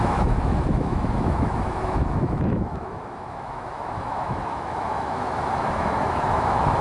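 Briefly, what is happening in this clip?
Unlimited hydroplane's Lycoming T55 gas-turbine engine running at speed, a steady howl whose pitch drifts a little as the boat passes.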